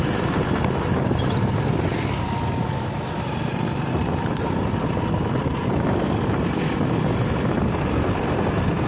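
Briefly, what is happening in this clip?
Steady low rumble of a vehicle driving along a road, its engine and tyre noise running without a break.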